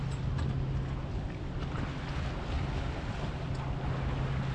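Outboard motor idling with a steady low hum, under wind buffeting the microphone and water washing against the boat. A few light ticks sound over it.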